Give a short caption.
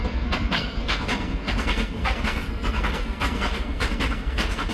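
Railroad cars rolling along, heard from the car roof: a steady low rumble with a rapid clicking and clattering of steel wheels on the rails.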